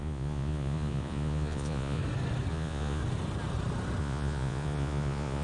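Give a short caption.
Steady low wind rumble on a handlebar-mounted action camera's microphone as a bicycle rides along a street, with motorcycle and car traffic around.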